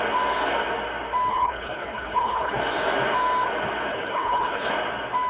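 CHU time station on 3330 kHz received by shortwave radio on an MLA-30 magnetic loop antenna: a short steady beep once a second, each about a third of a second long, over a steady hiss of band noise.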